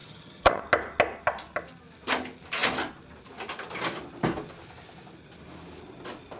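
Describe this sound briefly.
Knocking on a door.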